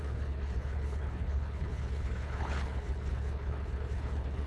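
Steady low engine and road rumble heard from inside the cab of a 1991 Chevy C3500 tow truck under way, its 305 V8 running on a four-barrel carburetor. About two and a half seconds in, another car passes with a brief swelling and fading whoosh.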